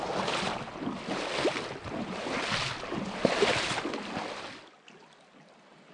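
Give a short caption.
Flowing river water with wind buffeting the microphone, in several stretches cut together.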